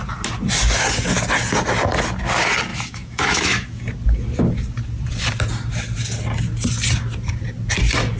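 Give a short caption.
Paperboard packaging of an Apple Polishing Cloth being handled and opened by hand: irregular rustling, sliding and scraping of cardboard with occasional light taps.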